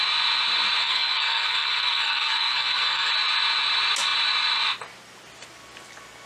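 Steady hiss from the onboard sound of an HO-scale Reading T-1 model steam locomotive standing still. A sharp click comes about four seconds in, and the hiss cuts off suddenly half a second later, leaving near silence with a few faint clicks.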